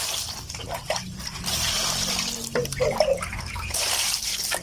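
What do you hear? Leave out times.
Vegetables being washed by hand in a plastic basin of water: water poured in and sloshed around, with splashes and drips.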